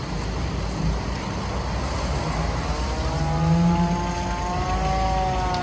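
Engine running with a steady low rumble. From about halfway through, a pitched tone with several overtones slowly rises and then falls.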